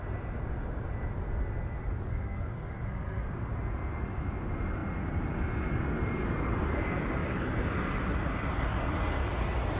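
Twin-engine Airbus A320-family airliner on final approach at low power, its engine noise growing steadily louder as it comes closer. A thin high whine rides on top and dips slightly in pitch near the end as the jet draws level.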